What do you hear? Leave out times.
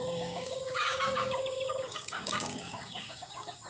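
Chickens clucking, with three drawn-out calls.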